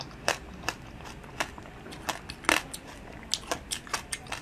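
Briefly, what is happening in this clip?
Close-up crunching and biting of frozen basil-seed ice balls: many sharp, irregular cracks and crunches as the ice breaks between the teeth, with chewing in between.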